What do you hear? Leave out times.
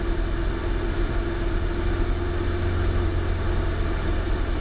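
Light aircraft's engine and propeller running steadily in flight, heard inside the cabin as a loud, even drone with a deep hum and a steady tone.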